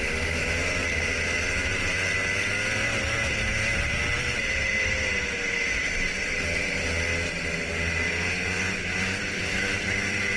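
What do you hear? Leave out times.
Onboard sound of a racing kart's Rotax Junior Max 125cc two-stroke engine at racing speed, its revs climbing and dropping again and again, under a steady rush of wind and spray.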